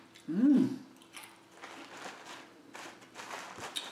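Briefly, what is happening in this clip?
Tortilla chip being chewed: a scattering of sharp crunches.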